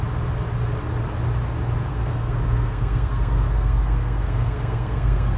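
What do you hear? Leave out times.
Steady low rumble of a running car.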